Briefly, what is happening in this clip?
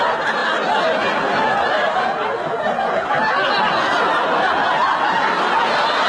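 Studio audience laughing steadily, many voices overlapping.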